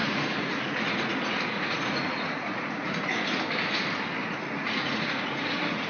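Amusement-park ride car rolling along its track, a steady noisy rattle with a few faint clicks.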